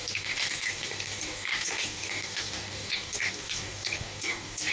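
Mustard seeds, cumin, chana dal and curry leaves sizzling in hot oil in a kadai, with sharp irregular crackles and pops several times a second. A steel spatula stirs the tempering.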